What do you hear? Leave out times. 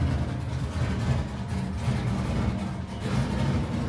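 Cammed 5.7-litre LS1 V8 with a Holley Hi-Ram intake, in a Mazda RX-8, running at idle as the car creeps forward.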